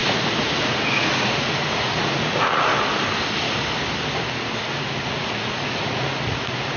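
Steady background room noise in a church: an even hiss with a faint low hum, and a brief soft noise about two and a half seconds in.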